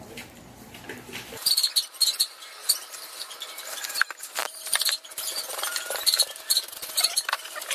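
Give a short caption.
Hands and a plastic dipper scraping and rubbing the hair off a scalded pig's skin in a basin: a dense, irregular run of scratchy scrapes and sharp clicks.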